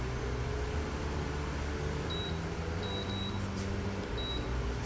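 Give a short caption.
Induction cooktop running under a stainless steel pan as its oil heats: a steady low hum, with a few short high beeps from the touch panel.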